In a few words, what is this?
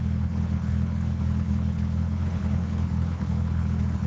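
car engine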